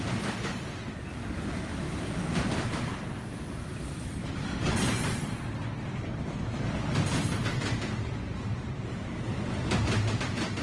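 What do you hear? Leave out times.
Double-stack container well cars of a Union Pacific freight train rolling past at close range. Steel wheels rumble steadily on the rails.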